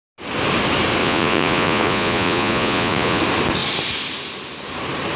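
Mercedes-Benz coach running with a steady engine noise; about four seconds in, a sharp, short hiss of released air, typical of the air brakes, after which the noise briefly dips and builds again.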